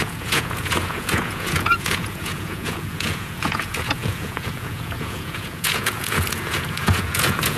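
A horse moving about on the ground, its hoofbeats and the handler's footsteps making irregular knocks and scuffs over a low steady hum.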